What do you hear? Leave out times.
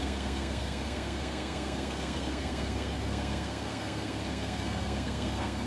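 A wood chipper's engine running steadily at a constant pitch.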